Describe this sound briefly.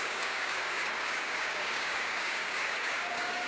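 An audience applauding steadily, dense clapping that begins abruptly and holds throughout, with a few faint voices in it.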